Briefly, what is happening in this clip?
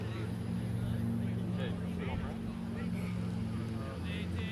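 Steady low drone of a running engine or motor, holding the same pitch throughout, under faint voices.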